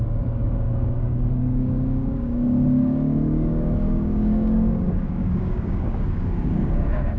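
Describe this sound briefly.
Renault Clio 182's 2.0-litre four-cylinder engine heard from inside the cabin, rising and falling in pitch as it accelerates, changes gear and brakes, over steady road and tyre noise.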